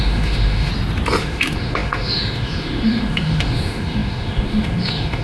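Birds chirping, short falling calls repeated again and again. A few sharp clicks of small handle-clamp parts being handled cluster about two seconds in, as a loop handle is fitted to a brush cutter shaft.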